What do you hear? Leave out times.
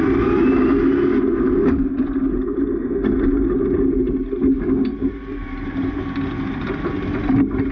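Monster truck engine running, heard over several cuts.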